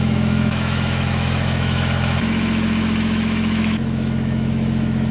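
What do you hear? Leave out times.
Kubota compact tractor-loader-backhoe's diesel engine running steadily, its pitch jumping abruptly several times.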